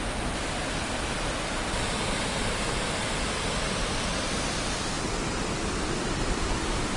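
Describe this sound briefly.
Steady rushing roar of a flooded monsoon river pouring over rapids through a rocky gorge.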